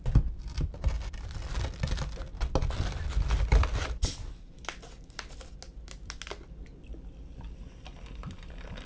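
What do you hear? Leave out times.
Paper and cardboard takeout packaging crinkling and rustling with many close, sharp crackles as fried cheese sticks are unpacked and handled.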